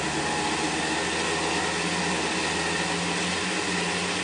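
Steady mechanical hum of a Kawasaki Mule 3010 utility vehicle running while its winch hauls a log up onto the pile by cable. The hum shifts slightly higher about two seconds in.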